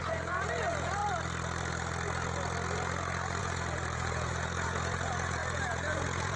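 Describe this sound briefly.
Massey Ferguson 244 DI tractor's three-cylinder diesel engine running steadily while pulling an 11-tine cultivator through the soil.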